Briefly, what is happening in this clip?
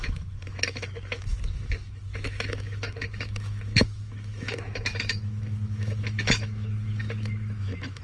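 A metal sod plug cutter driven into dry soil by foot and worked back and forth: repeated clinks, knocks and gritty scrapes of metal against dirt.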